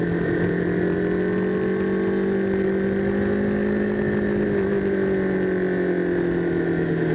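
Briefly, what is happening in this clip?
Sport bike's engine pulling hard in third gear, with revs that rise and fall gently through the bends and never shift gear. A steady rush of wind noise runs underneath.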